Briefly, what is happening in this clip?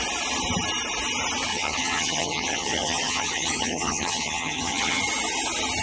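Electric drill with a paddle mixer running steadily, stirring thinset tile mortar in a plastic bucket.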